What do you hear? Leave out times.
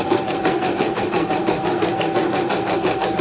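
CNY portable computerized embroidery machine stitching a design: rapid, even needle strokes over a steady motor hum, running without a break.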